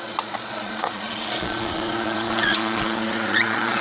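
A steady machine hum from a running motor, slowly growing louder, with a few faint clicks near the start and two short rising chirps near the end.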